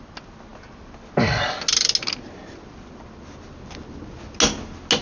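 Hand wrench on a Subaru EJ20's crankshaft pulley bolt: a short low groan as it takes load about one and a half seconds in, then a quick run of ratchet clicks, and two sharp metallic clicks near the end.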